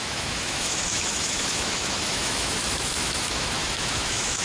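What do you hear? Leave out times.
Strong wind blowing through trees, with a low wind rumble and dry autumn leaves rustling and skittering.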